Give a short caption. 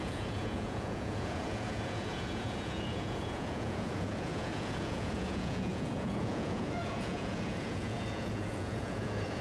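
Freight train of autorack cars rolling past at close range: a steady, loud noise of steel wheels running on the rails. Faint high squeals come and go throughout.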